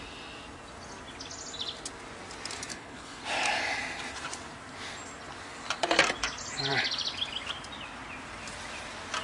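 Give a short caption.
Honeybees buzzing around an opened top-bar hive as a comb is lifted out, a steady hum throughout. Several short knocks and scrapes of the wooden top bars and comb being handled break through it.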